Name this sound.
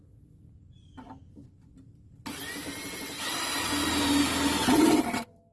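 drill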